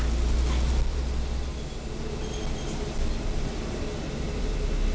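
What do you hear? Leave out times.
Scania Omnitown (N94UB) single-deck bus's five-cylinder diesel engine, heard from inside the passenger saloon, running steadily as the bus drives along: a strong, even low drone.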